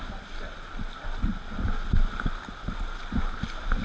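Sea water sloshing and slapping against a bodyboard at the waterline as it moves through choppy water, in irregular low thumps, the heaviest about two seconds in.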